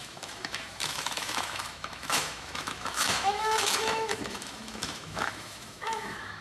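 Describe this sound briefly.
Plastic mailer bag crinkling and rustling as it is handled and pulled open.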